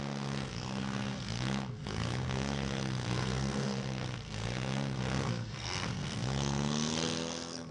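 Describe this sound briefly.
Compact demolition derby car's engine revving up and down over and over as the car accelerates, backs off and changes direction.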